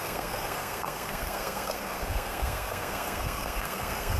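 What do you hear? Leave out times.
A fine-tip ink pen drawing short strokes on a paper tile: a soft crackly scratching over a steady hiss, with irregular soft low thumps as the hands press on and shift the tile.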